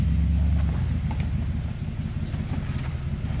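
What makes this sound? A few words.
truck engine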